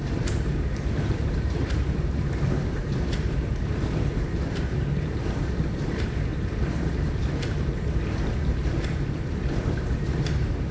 Soundscapes > Indoors
Dishwasher running in the evening. It’s a Bosch dishwasher full of plates and stuff.
water, Dishwasher, wash, washing, washer, machine